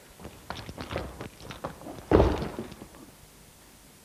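Scuffling steps on a foam mat, then a heavy thud a little over two seconds in as a man is thrown down onto the mat in a kung fu takedown.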